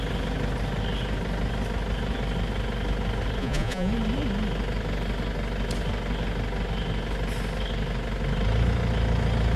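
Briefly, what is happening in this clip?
Safari vehicle's engine running at low speed, idling and creeping forward while stopped near animals on the road, with a couple of brief rises in engine level.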